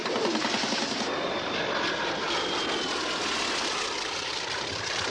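Aircraft engine droning steadily, with a faint whine that falls slowly in pitch.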